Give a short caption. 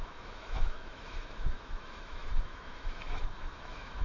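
Wind buffeting the microphone in irregular gusts.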